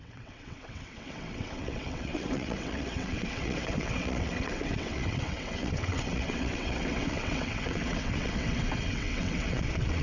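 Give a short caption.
Mountain bike riding down a rough dirt trail, heard from a camera on the rider: a steady low rumble of tyres on dirt and wind noise on the microphone, with scattered knocks and rattles from the bike over bumps.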